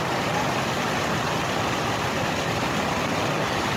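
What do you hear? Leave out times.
Steady rush of water from fountain spouts pouring into a swimming pool.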